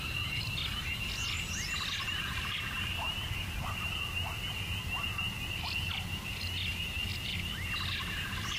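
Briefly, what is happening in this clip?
Night-time forest ambience: crickets trilling steadily.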